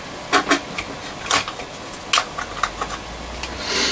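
Sharp clicks and knocks from a transistor radio's case and front panel being handled on a bench: about four distinct taps in the first two and a half seconds, a few lighter ticks, then a brief rub near the end.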